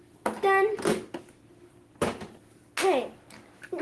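A young child's voice makes two short wordless sounds, one about half a second in and one about three seconds in. Between them come two sharp knocks.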